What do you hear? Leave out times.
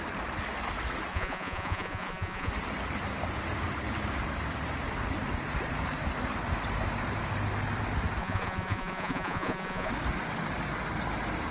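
Shallow stream running over a gravel bed, a steady rush of water.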